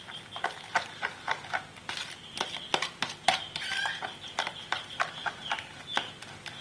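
Metal spoon stirring a thick, wet egg and milk-powder bait mix in a plastic bowl, with irregular clicks and scrapes as the spoon knocks against the bowl, a few each second.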